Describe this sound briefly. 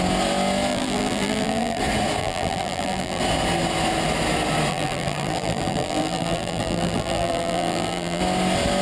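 Race pickup truck's engine heard from inside the cab, revving up through the gears in a series of rising climbs, each dropping back at a gear change or a lift for a corner.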